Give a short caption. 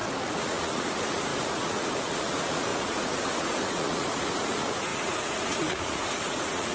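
Mountain stream rushing over rocks.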